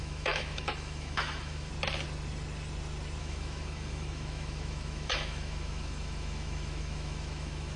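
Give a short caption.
Metal tool clinking on nuts as a T-handle box spanner undoes the clutch nuts.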